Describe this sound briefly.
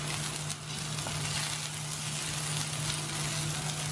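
Onion and garlic sizzling as they fry in oil in a pan, over a steady low hum.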